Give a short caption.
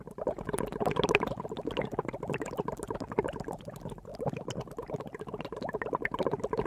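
Water boiling.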